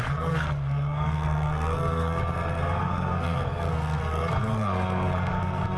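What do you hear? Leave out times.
Stand-up Kawasaki Jet Ski engine running hard at speed across the water, its pitch wavering slightly.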